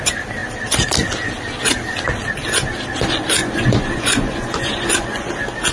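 Knife blade shaving bark off a green sapling stick: a dozen or so short, quiet scraping strokes at an uneven pace.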